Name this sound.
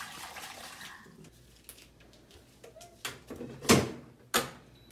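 water tap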